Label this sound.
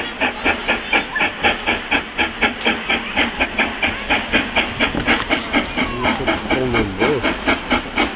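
steam locomotive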